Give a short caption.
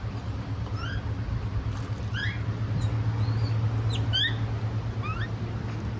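Japanese macaques giving short, high, rising squeaky calls, several in quick succession, over a steady low hum.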